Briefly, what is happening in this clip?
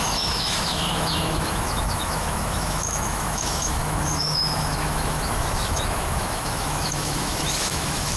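Outdoor ambience: a steady low rumble with short high chirps, like small birds, now and then.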